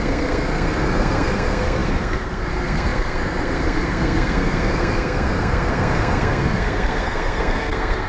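Dual-sport motorcycle engine running steadily at cruising speed, with wind rushing over the microphone.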